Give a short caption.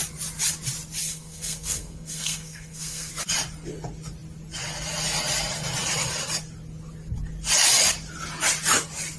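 Hand chisel paring and scraping wood along a marked line: a series of short scraping strokes.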